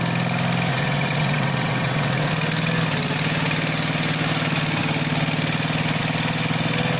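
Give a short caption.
Kanga mini loader's engine running steadily under load while it drives a toothed power-rake attachment through bare soil.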